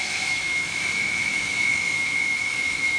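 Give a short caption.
CNC stone cutting machine's water-cooled circular blade cutting granite slabs, a steady high whine over a continuous hiss.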